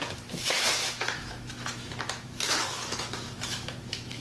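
Crinkling and rustling of a metallic-marker pack's packaging as one marker is worked out of it, in a series of irregular crackles.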